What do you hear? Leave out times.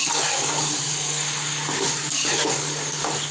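Chicken pieces frying in oil in an aluminium pot with a steady sizzle, while a metal spatula stirs them, scraping and knocking against the pot in irregular strokes.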